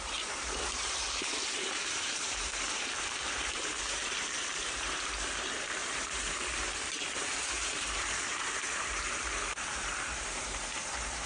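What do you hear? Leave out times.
Chicken and jackfruit pieces sizzling in a stainless steel pot while being stirred.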